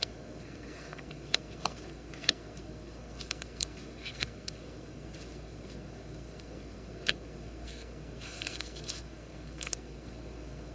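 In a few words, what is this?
trading cards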